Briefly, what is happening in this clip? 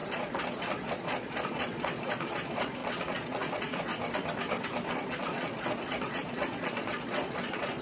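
1890s German pendulum wall clock ticking steadily, a quick, even run of faint ticks.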